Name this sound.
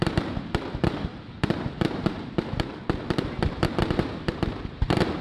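fireworks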